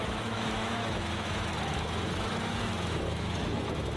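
Old army Jeep's engine running steadily under load as the Jeep climbs a rocky ledge off-road.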